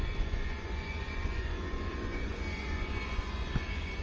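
Twin propellers of a radio-controlled foam-board flying disk running overhead at a distance: a steady high-pitched whine. A heavy low rumble of wind on the microphone runs underneath.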